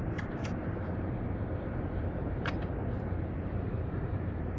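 Steady road and engine noise of a moving car, heard inside the cabin, with a few brief clicks near the start and another about two and a half seconds in.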